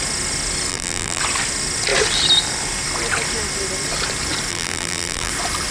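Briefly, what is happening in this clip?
Reed-bed wetland ambience with a steady hiss and faint high steady tones.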